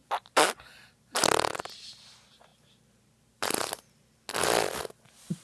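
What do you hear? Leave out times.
Baby blowing raspberries with lips pressed against a bare arm.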